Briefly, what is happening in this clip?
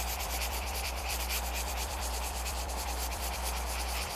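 Coloured pencil scratching across paper in rapid, even shading strokes, layered to blend the colours into an even tone, over a steady low hum.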